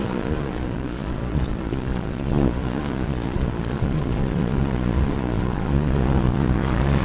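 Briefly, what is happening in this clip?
Wind rushing over the microphone and tyre and road noise from a bicycle riding uphill.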